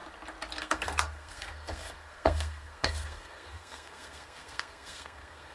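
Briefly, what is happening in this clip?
Paintbrush strokes scratching over bare wooden boards.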